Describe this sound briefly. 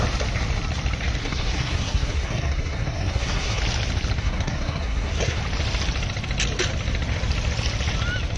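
Steady low outdoor rumble of riverbank ambience.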